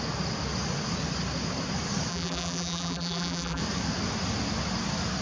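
Steady low outdoor rumble of background noise, with a faint steady high hum above it and a few brief high chirps about two and a half seconds in.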